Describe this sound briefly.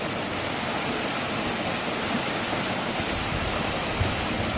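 Tall, narrow waterfall pouring down a rock face, giving a steady, even rushing of falling water.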